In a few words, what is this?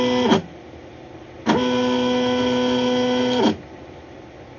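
stepper motor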